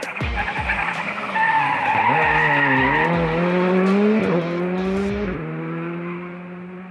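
Rally car's engine revving hard as it comes past. It is loudest about two and a half seconds in. Twice near the end the pitch drops sharply and climbs again as it shifts up, and the sound fades as it pulls away.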